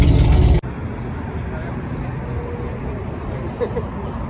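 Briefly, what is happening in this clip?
Loud car engine running steadily.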